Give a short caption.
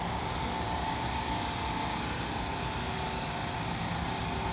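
Steady road traffic noise with a constant mechanical hum over it.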